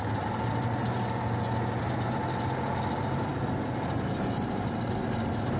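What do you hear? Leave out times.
A vehicle's engine running steadily with tyre and road noise as it drives over a rough dirt forest track, heard from inside the cabin.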